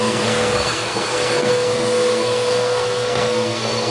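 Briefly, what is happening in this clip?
A Bissell vacuum cleaner running steadily over carpet, its motor holding one steady tone, with scattered crunchy crackles of grit and debris being sucked up.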